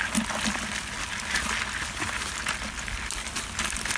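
Live freshwater crabs crawling over one another in a plastic bucket: faint scattered clicking and scratching of shells, with one sharper click about three seconds in.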